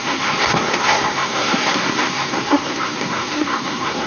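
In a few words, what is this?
dog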